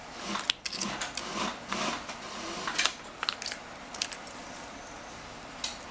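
Light metallic clicks and taps of a precision screwdriver and tiny iPhone parts being handled on a repair bench during disassembly, scattered and denser in the first half, played back sped up.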